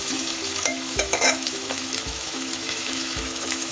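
Sliced onions sizzling as they fry in hot oil in a metal pot, stirred and scraped with a perforated metal spatula, with a few sharp scrapes about a second in. The onions are just starting to colour light pink.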